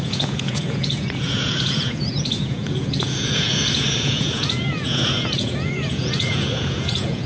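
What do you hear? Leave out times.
Small birds chirping faintly.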